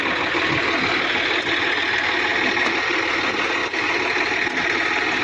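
Sonalika DI-50 RX tractor's diesel engine running steadily, held at a low, even speed.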